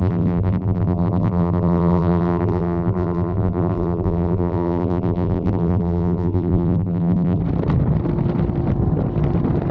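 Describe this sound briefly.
KTM 890 Duke R's parallel-twin engine running hard.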